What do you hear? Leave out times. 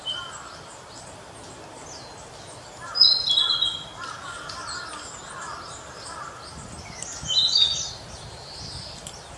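Young male narcissus flycatcher singing.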